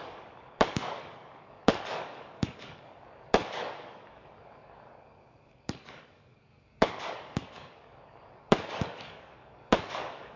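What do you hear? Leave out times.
Epic 'Space Force' 38-shot consumer firework cake firing.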